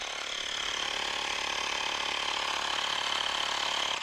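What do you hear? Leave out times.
Portable electric tyre inflator running steadily with a high whine while pumping up a punctured, patched front motorcycle inner tube.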